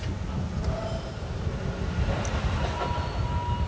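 Steady low rumble of workshop noise, with a few light metallic clicks as parts are handled in the wheel arch and a faint steady high-pitched tone that begins about three seconds in.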